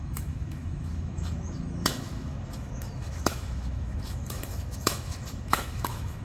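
About five sharp knocks or smacks at irregular intervals over a steady low rumble.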